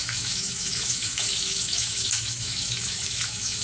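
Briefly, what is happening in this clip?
Ham slices and pork belly sizzling in a grill pan: a steady hiss with frequent small crackling pops.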